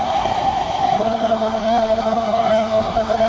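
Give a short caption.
Diatone 225 FPV racing drone's motors and propellers whining steadily, the pitch wavering slightly with throttle.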